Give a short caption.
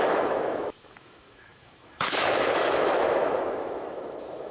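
AR-15 rifle in 5.56/.223 firing.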